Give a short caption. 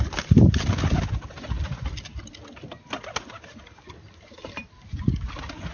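Domestic high-flyer pigeons in a loft, cooing and flapping their wings.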